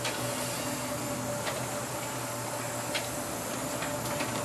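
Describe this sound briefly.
Pilot boat's engines running with a steady drone and a thin steady whine, heard inside the wheelhouse, with a few sharp knocks scattered through.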